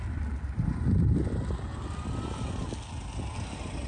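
Engine of a three-wheeled auto-rickshaw driving past, as a low steady rumble that swells briefly about a second in.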